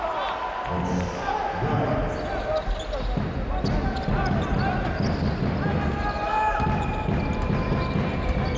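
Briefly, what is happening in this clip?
Basketball arena game sound: crowd voices and chanting over the thud of a basketball being dribbled, with short sneaker squeaks on the hardwood court.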